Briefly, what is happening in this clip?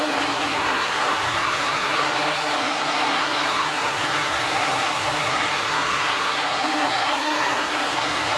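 Electric immersion (stick) blender running steadily in a pot of thick tomato and roasted red pepper soup, its blades pureeing the soup to a smooth consistency. The motor hums at one steady pitch, with the churning of the soup over it.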